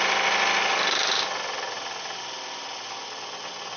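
DeWalt DW788 scroll saw running on its first power-up, working properly out of the box. It is louder with added hiss for about the first second and a half, then settles to a steady, quieter run.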